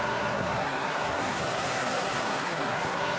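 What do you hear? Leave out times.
Steady traffic noise of a city street, with a constant hum running through it.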